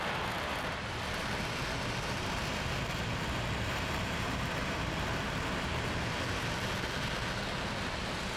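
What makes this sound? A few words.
gas venting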